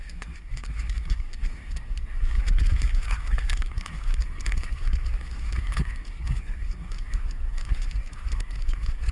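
Movement noise on a body-worn action camera travelling fast over a grass path: a steady low rumble with irregular knocks, the loudest bunch about two and a half seconds in.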